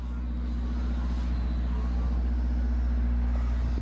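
Low, steady drone of a motor vehicle engine running, with a deep rumble beneath it, growing slightly louder in the first second.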